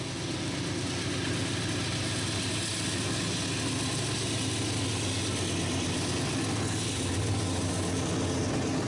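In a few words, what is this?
freight train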